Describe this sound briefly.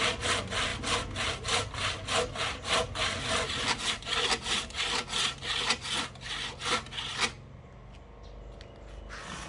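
A handsaw cutting through a rosewood axe-handle blank in quick, steady back-and-forth strokes.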